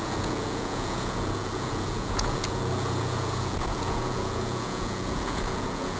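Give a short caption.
Motorboat underway at speed: steady engine hum under a loud rush of wind and water as the hull runs through 4-5 foot chop, with a few scattered sharp ticks.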